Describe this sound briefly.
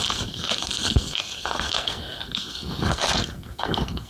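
A small retail package being torn open and handled.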